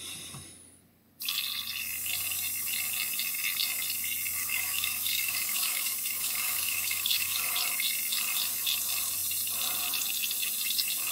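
Gravity-feed airbrush spraying: a steady hiss of air that starts suddenly about one and a half seconds in, run with full air and very little paint coming through.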